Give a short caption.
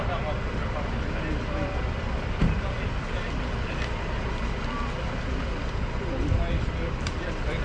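Steady low rumble of a city bus standing at a stop with its engine running, over street traffic.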